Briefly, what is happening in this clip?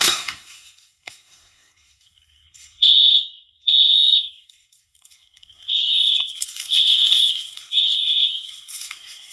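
A sharp click as a Notifier pull station is pulled.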